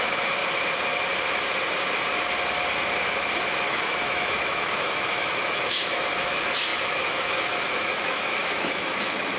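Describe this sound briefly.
JR Freight DD51 diesel-hydraulic locomotive's diesel engines running loud and steady as it pulls a freight train away from the station, with a high whine held throughout.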